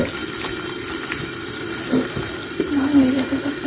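A hand mashing and mixing a wet tomato chutney in a bowl: soft, wet squelching over a steady low hiss.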